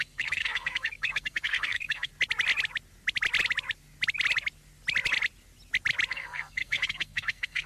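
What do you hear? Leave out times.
Recorded quail calls played as a lure for netting quail.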